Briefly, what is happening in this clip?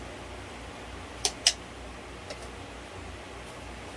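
Steady, slightly pulsing low hum of grow-tent ventilation fans.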